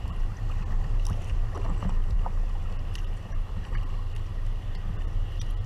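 Sea kayaks being paddled: water splashing from paddle strokes and lapping against the hull, as short scattered splashes over a steady low rumble.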